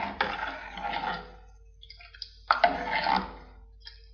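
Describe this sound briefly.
Steel spoon stirring thick rice porridge in an aluminium pressure-cooker pot: wet sloshing with scrapes and light knocks of the spoon against the pot, in about four short bursts with quiet gaps between.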